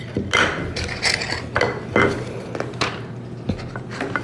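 Plastic Lego pieces clicking and clacking as they are handled and pressed together: about six sharp, irregular clicks, the loudest just after the start.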